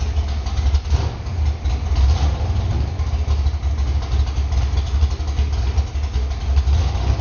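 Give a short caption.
Race truck's engine idling steadily through its long-tube headers, a loud, even low rumble that keeps running throughout.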